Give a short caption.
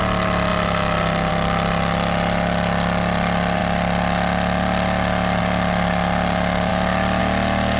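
Modified garden tractor's engine running hard under load as it drags a weight-transfer sled down a pulling track. It runs loud and steady.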